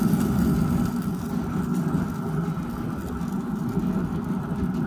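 Pit Boss Tailgater pellet grill running with its lid open: a steady low hum from its fan.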